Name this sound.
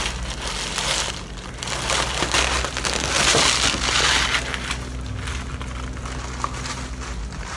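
wig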